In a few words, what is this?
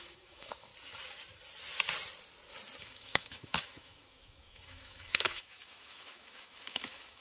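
plant material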